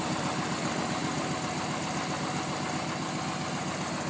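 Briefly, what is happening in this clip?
Lycoming IO-360-A1A four-cylinder aircraft engine on a Van's RV-7A, running steadily on the ground with its propeller turning during an engine ground test.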